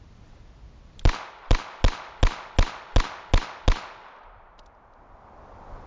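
Smith & Wesson Model 63 .22 LR revolver fired eight times in quick succession, about three shots a second, emptying its eight-shot cylinder.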